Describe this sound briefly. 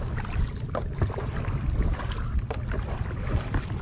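Steady rumbling noise aboard a small fishing boat on the water.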